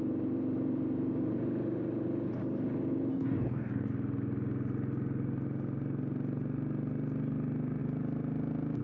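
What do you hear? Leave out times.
Royal Enfield Thunderbird's single-cylinder engine through its stock exhaust, pulling away from a standstill and accelerating up through the gears, its note changing at each shift. The rider finds the stock exhaust choked up.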